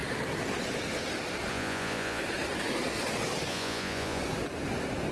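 Ocean surf washing in and out around the shallows, a steady loud rush.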